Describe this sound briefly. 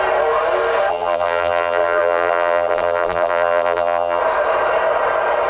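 Galaxy DX-959 CB radio on receive, its speaker giving out static with faint, garbled distant voices: skip coming in on the 11-metre band.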